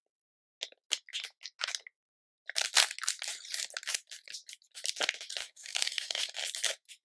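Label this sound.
plastic wrapper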